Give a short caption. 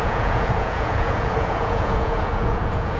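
Steady wind rumble across the microphone and tyre noise from a fat-tyre e-bike riding along a smooth trail, with a faint steady hum.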